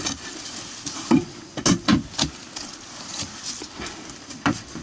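A few short knocks and scuffs, about one and a half seconds in, twice around two seconds and again near the end, as someone moves about on attic boards and handles things in the dark.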